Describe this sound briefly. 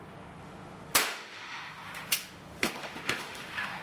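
Shotgun shots fired at clay targets.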